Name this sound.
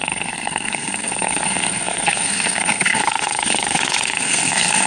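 animal call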